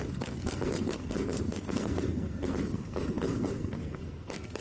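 A 191-shot 'Jamming' firework cake firing in rapid succession: a quick string of sharp launch shots and bursts, several a second, easing slightly near the end.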